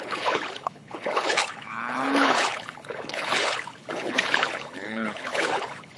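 A white cow licking and chewing at a metal pipe, with steady noisy rustling and two short calls that rise and fall in pitch, about two and five seconds in.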